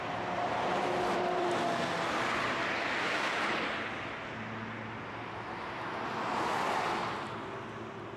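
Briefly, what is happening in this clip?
Airbus A380's four Rolls-Royce Trent 900 jet engines at taxi power.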